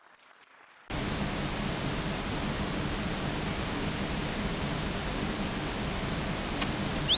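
Television static: a loud, steady hiss of white noise that switches on suddenly about half a second in. Just before the end a thin whistle sweeps quickly upward and the static cuts off abruptly.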